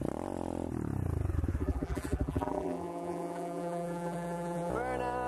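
SSR 125cc pit bike's single-cylinder four-stroke engine revving up and down in low gear, then dropping to a lower, steady note about halfway through.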